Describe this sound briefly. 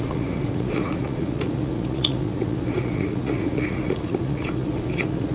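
A person chewing and biting into a beef hamburger close to the microphone: scattered soft mouth smacks and clicks, a few sharper ones, over a steady low hum.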